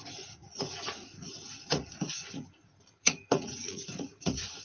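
Steel ladle clinking and scraping against the inside of a stainless steel pot while stirring raw-mango syrup, with about half a dozen irregular clinks.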